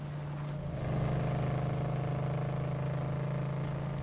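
Car engine running hard at speed, a steady low note that gets louder about a second in.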